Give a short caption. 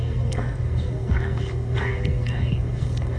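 A woman whispering softly, with a few small clicks, over a steady low hum.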